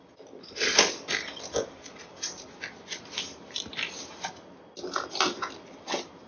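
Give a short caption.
Plastic freezer bags crinkling and rustling in the hands and being set down into a clear acrylic organizer, with light clicks and taps of plastic on plastic.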